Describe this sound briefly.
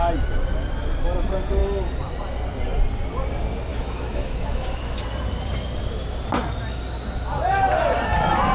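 Outdoor beach tennis court ambience with scattered distant voices and a faint tone rising slowly in pitch.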